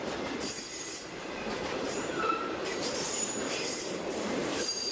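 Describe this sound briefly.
Freight train cars rolling past on the rails: a steady rumble of steel wheels, with short high-pitched wheel squeals coming and going.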